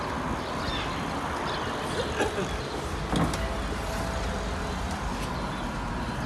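Dennis Dart SLF single-deck bus's diesel engine idling steadily, with a sharp knock about three and a half seconds in.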